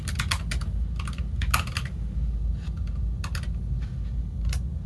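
Typing on a ThinkPad X60 laptop keyboard: a quick run of soft key clicks for about two seconds, then a few single keypresses, the last about four and a half seconds in.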